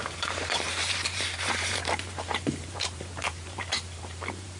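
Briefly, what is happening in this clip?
Close-miked eating of a fluffy fried bread stick: soft bites and wet chewing with many small mouth clicks.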